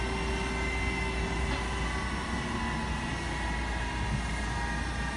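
Steady jet-aircraft noise on an airport apron: a continuous turbine whine with several high steady tones over a low rumble.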